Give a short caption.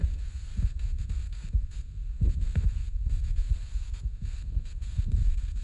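Loud, muffled low rumble with irregular thumps and knocks, the kind made by something rubbing and bumping against the recording phone's microphone, burying any speech.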